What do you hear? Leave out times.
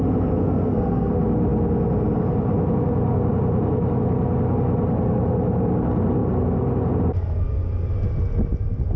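Case IH Puma 240 tractor's six-cylinder diesel engine running steadily under load while pulling a plough.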